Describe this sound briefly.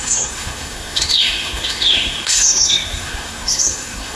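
Forest birds calling.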